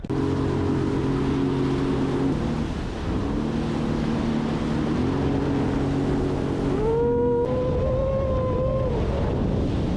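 Jet ski engine running at speed over loud rushing wind and water, its pitch shifting a few times and climbing about seven seconds in as it accelerates.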